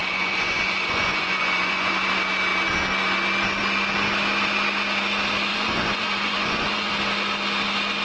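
Countertop blender motor running steadily with a high whine, churning soaked bread into a thick sauce. It cuts out near the end.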